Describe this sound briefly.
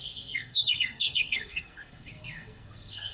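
Oriental magpie-robin (kacer) singing sharply in the fast, chattering 'konslet' style.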